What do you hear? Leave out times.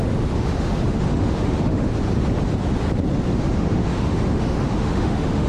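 Steady rush of tyre and wind noise from a car driving along, heaviest in the low end, with no change through the stretch.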